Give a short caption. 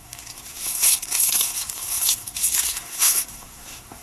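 A bunch of keys jingling in several short bursts.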